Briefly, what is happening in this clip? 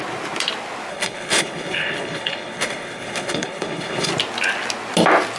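Hand brayer being picked up and rolled over feathers on a wax-coated board.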